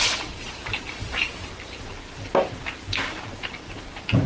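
Close-miked eating sounds from chewing a crispy-fried birria quesadilla: scattered wet mouth clicks and crunches, with one sharp click about halfway through and a soft low thump near the end.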